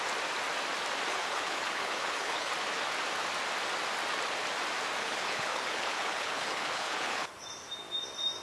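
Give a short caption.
Steady heavy tropical rain falling on rainforest foliage and a river.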